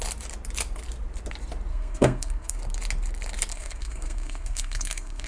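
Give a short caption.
Crinkling and tearing of a shiny plastic blind-bag wrapper being pulled open by hand: a quick, irregular run of small crackles.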